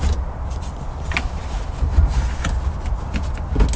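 Plastic rear quarter trim panel of a 3rd-gen Toyota 4Runner being pried and pulled away from the body, giving a few sharp clicks and knocks of plastic and clips, the loudest near the end, over a steady low rumble.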